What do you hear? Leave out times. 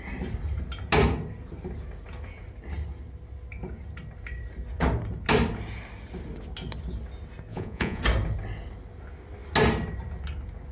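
Metal tools clinking and knocking against the mounting bolts and base plate of an old, rusted refrigerator compressor as a socket wrench loosens them.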